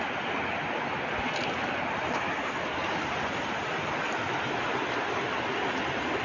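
Steady rushing of a mountain river flowing over rocks, with a couple of faint splashes from wading in the water.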